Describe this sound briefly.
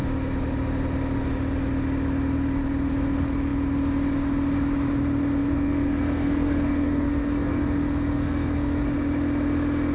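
BMW R1150 GS boxer-twin engine running steadily under way.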